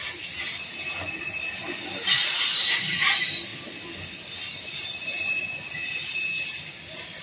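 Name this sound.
freight train wheels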